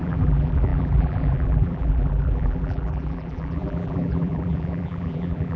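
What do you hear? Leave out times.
Wind gusting against the camera microphone: a low, uneven rumble that swells and eases.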